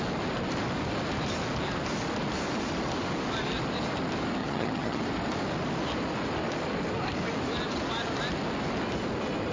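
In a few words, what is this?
wind noise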